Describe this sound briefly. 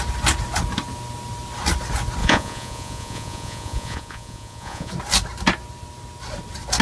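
Kitchen knife paring the rind off a pie pumpkin on a plastic cutting board: scattered scrapes and sharp knocks of the blade.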